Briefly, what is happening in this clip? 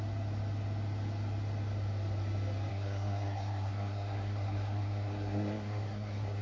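Heavy diesel engine of a bored-pile drilling rig running steadily at one even pitch, a deep constant hum.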